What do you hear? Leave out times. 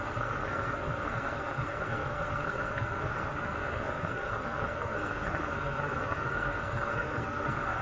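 Steady, unchanging mechanical hum of an aquarium tank's water pumps and filtration heard underwater, with a thin constant high whine above it.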